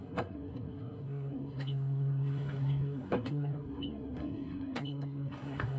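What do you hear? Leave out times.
Alexander Dennis double-decker bus engine running at a steady idle hum with scattered clicks and rattles from the cab.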